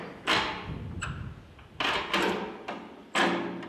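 Three sharp clunks about a second and a half apart, each fading away over about half a second, from hands-on work at an old gasoline tractor.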